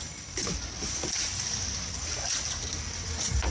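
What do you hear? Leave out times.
Shallow muddy water splashing and sloshing as hands work a lú, a collapsible mesh shrimp-and-fish trap, in the water.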